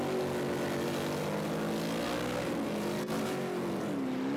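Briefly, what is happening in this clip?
Drag cars' engines held at high revs during burnouts, with the rear tyres spinning in smoke.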